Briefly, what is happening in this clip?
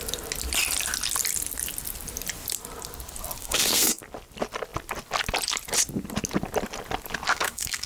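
Close-miked chewing of jjajangmyeon black bean noodles: wet smacking and crunching bites.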